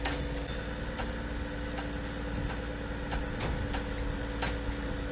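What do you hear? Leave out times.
Truck engine running steadily while a self-unloading trailer's moving floor pushes a load of sawdust out of its rear, with scattered clanks and knocks.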